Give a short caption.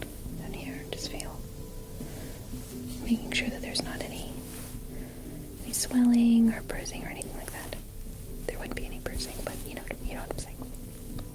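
Soft, close-up ASMR whispering with light clicks and handling noises near the microphone.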